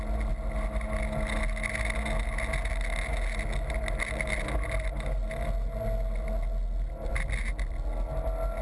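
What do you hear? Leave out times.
BMW's engine heard from inside the cabin while lapping a race track, running hard under load, with a heavy low rumble and wind and tyre noise.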